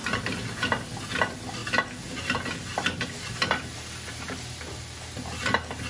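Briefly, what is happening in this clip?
Vegetables frying in olive oil in a hot skillet on a gas range, sizzling steadily.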